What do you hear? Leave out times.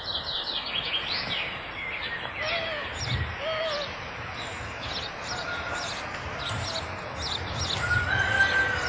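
A run of irregular sharp knocks and clicks.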